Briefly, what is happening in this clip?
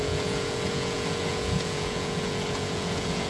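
Dairy machinery switched on and running loud and steady: a strong constant hum over a wide hiss.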